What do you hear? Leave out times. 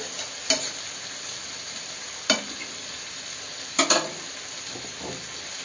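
Spiced mutton sizzling as it fries in a kadai, being stirred and scraped with a metal spatula, with a few sharp clinks of the spatula on metal. The meat is at the kosha stage, being fried down until the oil separates.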